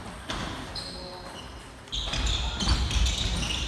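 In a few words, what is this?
basketball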